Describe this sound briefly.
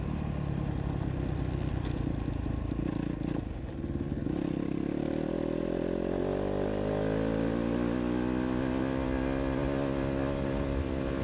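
Yamaha dirt bike engine heard close up from the bike, pulling hard through the gears: the pitch climbs under throttle and drops sharply at each gear change, several times over.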